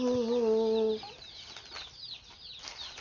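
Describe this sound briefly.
Chickens calling.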